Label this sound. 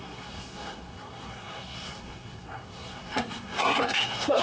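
scream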